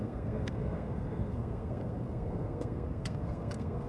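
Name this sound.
drive enclosure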